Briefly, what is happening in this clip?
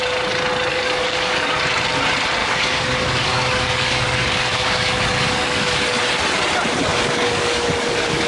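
Air ambulance helicopter flying after a night take-off: a steady rotor and engine noise with a steady whine.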